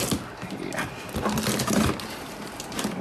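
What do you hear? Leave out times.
Cardboard box's tape seal being cut and peeled open along the lid seam by hand.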